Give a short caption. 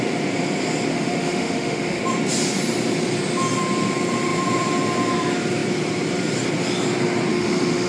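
Automatic tunnel car wash running: water spray and soft-cloth curtains and brushes swishing over a car, over a steady machine hum with a high, even motor whine.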